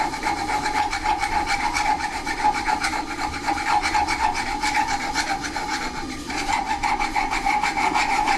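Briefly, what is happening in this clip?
Small round chainsaw file rasping in quick, repeated strokes over the edges of a steel handle held in a vice, rounding off sharp edges and grinding marks.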